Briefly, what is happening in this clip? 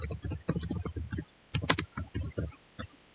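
Typing on a computer keyboard.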